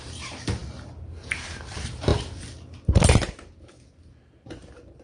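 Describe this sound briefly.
Cardboard blister packs of trading cards handled, rustling against each other, and set down on a countertop, with scattered light knocks.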